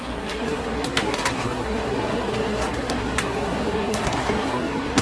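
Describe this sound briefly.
Small, irregular clicks and scrapes of a metal pick tool prying at the plastic lugs of a gauge pointer motor on an instrument-cluster circuit board, over a steady hum.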